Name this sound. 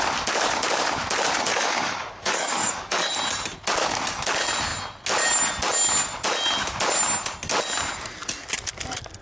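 pistol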